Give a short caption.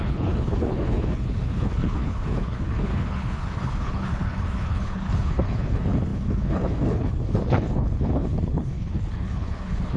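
Wind buffeting the microphone of a GoPro on a bicycle riding at about 20 km/h, a steady low rumble throughout. A car that has just overtaken pulls away.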